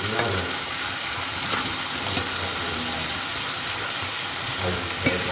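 Rump steak frying in a pan with asparagus and onion: a steady sizzle, with a metal fork clicking against the pan a few times as the food is moved around.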